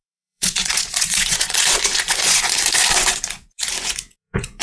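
Foil wrapper of a trading-card pack being torn open and crinkled by hand: a dense crackling rustle for about three seconds, then a few short rustles.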